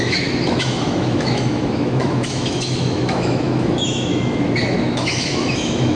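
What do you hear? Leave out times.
Badminton being played on an indoor court: sharp clicks of rackets striking the shuttlecock and short squeaks of shoes on the court, over a steady low hum.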